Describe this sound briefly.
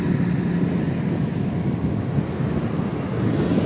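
City street traffic heard from a moving motorbike: steady engine and road noise.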